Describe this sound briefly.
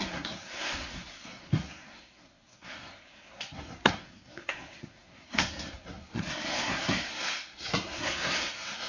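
Cardboard shoeboxes and their packing being handled: irregular rustling and scraping with several sharp knocks.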